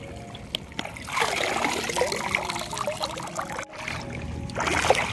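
Shallow seawater trickling and splashing, starting about one and a half seconds in, with a brief dropout in the middle.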